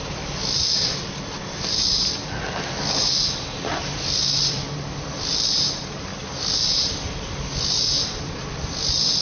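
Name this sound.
insects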